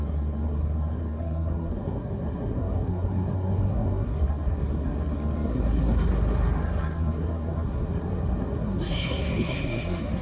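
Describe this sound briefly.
Car driving on city streets: a steady low road-and-engine rumble.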